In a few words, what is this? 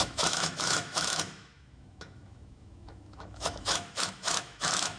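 impact driver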